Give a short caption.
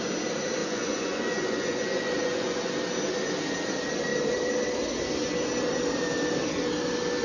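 Hoover PowerScrub XL carpet cleaner running steadily as it cleans the carpet: a constant rush of air with a steady hum and a higher whine.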